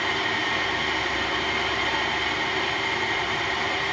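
Clausing 8540 horizontal milling machine running under power: a steady hum from its motor and spindle drive, with several held tones.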